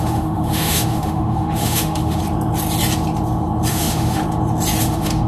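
Paper Dixie cup being torn and peeled away from a set chocolate shell by hand, in short repeated rips and crinkles, over a steady low hum.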